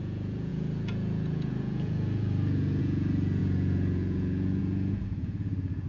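A motor vehicle's engine running under load, its pitch wandering as the level climbs, then easing off about five seconds in to a lower, pulsing run.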